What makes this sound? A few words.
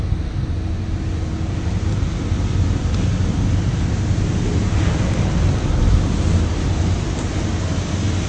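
wind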